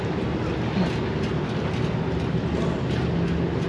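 A steady low engine hum holding an even pitch, over a broad outdoor noise.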